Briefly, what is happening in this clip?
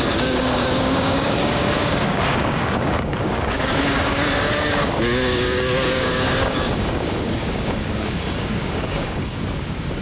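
1991 Yamaha WR250's two-stroke single racing, its revs rising and falling with the throttle.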